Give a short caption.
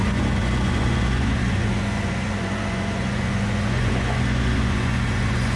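Komatsu PC35MR-2 mini excavator's three-cylinder diesel engine running steadily while the hydraulics work the boom and swing the upper body.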